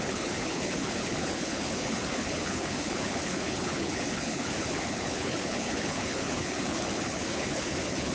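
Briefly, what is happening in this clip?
Mountain stream rushing and splashing over boulders in small whitewater cascades, a steady unbroken rush of water.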